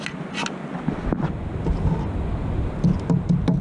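Handling noise from a metal sand scoop and a pair of bent wire-framed glasses being lifted out of it: a few sharp clicks, then four louder clicks in quick succession about three seconds in, over a steady low rumble.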